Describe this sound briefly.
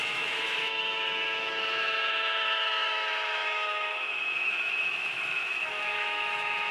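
HO scale model freight train running, with the sound of its diesel locomotives and a horn.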